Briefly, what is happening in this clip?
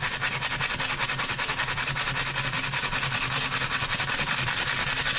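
Stainless-steel wool scrubber rubbed quickly back and forth over a copper-clad PCB, scouring the printer toner off the etched copper tracks.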